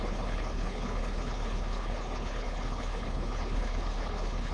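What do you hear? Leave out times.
Tata Hitachi EX215LC excavator's diesel engine running steadily and loudly as the machine digs, with no break or rise in the sound.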